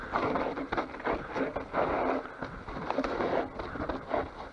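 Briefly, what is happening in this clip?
Mountain bike riding down a rough, rocky trail: tyres rolling and crunching over dirt and stones, with uneven rattling and a few short knocks from the bike.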